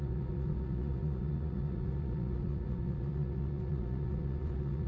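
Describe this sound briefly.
Cabin noise inside an Airbus A319 taxiing on the ground, its jet engines running at low power: a steady drone with several held humming tones.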